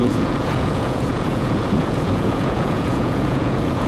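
Motorcycle engine running steadily at highway cruising speed, mixed with wind rushing over the microphone.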